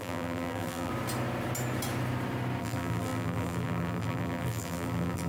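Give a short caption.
Steady low hum with a few faint clicks.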